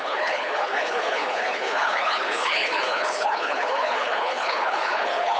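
A street crowd talking over one another: many voices at once, with no single speaker standing out, at a steady level.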